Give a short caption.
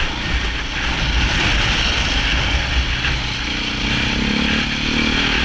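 KTM enduro motorcycle engine running while the bike is ridden along a rough dirt trail, the revs rising and falling several times.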